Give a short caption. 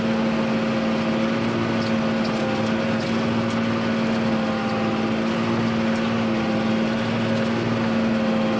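John Deere 8100 tractor's six-cylinder diesel running steadily under load while pulling a disk ripper through the ground, heard from inside the cab as an even drone with a faint rattle over it.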